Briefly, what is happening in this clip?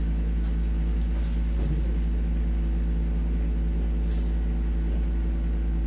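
Steady mechanical hum of a room air conditioner running.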